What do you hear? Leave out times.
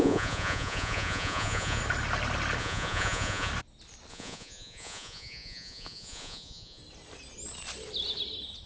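Outdoor ambience with small birds chirping and singing now and then over a low steady background rumble.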